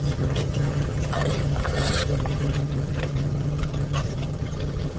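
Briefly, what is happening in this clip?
Close-up eating sounds: chewing and crunching with scattered short crackles and clicks of food being picked from a plastic takeout tray, over a steady low hum.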